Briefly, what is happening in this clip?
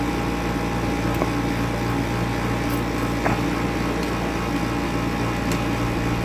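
Steady electrical hum and room noise.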